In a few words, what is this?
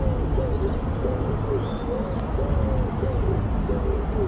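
pigeon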